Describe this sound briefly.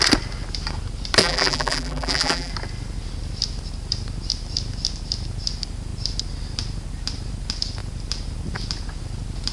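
Airsoft gunfire.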